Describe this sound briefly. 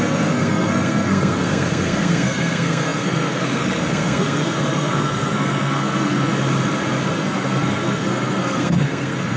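Cabin sound of a Cessna 414's twin piston engines on final approach.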